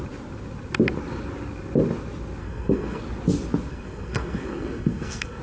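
Irregular light knocks and clicks, about ten over several seconds, mostly dull and low with a few sharp high ticks, over quiet room tone.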